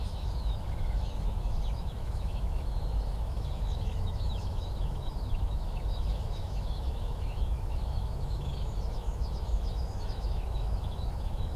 Tempelhofer Feld, Berlin, Deutschland - spring morning ambience
place revisited, warm spring morning, few people, many birds
(Sony PCM D50, DPA4060)